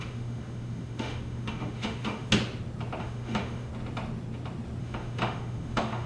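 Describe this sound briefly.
Hand screwdriver tightening a screw through a metal light-fixture mounting strap into a ceiling electrical box until snug: irregular clicks and scrapes of the tip turning in the screw head and the strap shifting, a dozen or so.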